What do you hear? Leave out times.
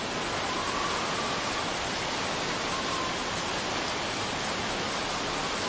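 Fast-flowing muddy floodwater rushing past and over railings and embankment edges, a steady, unbroken wash of water noise.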